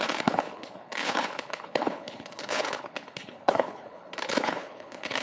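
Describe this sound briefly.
A 192-shot, 20 mm fireworks cake firing in sequence.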